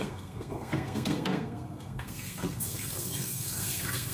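A few clinks and knocks as a tray is pushed into a countertop toaster oven, then a kitchen tap running steadily into a stainless-steel sink from about two and a half seconds in.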